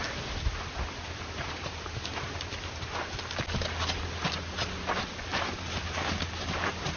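Palomino Morgan gelding's hooves moving over the soft sand footing of a round pen: faint, irregular hoofbeats, with a low steady hum underneath.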